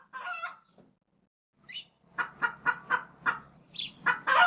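Chicken clucking: a few scattered clucks, then a quick run of about five, then a longer drawn-out call. A sharp hit sounds just before the end.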